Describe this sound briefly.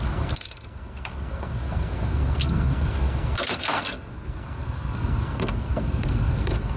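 Socket wrench clicking and clinking on the timing-belt tensioner pulley bolt as it is tightened to 31 foot-pounds. The clicks are irregular.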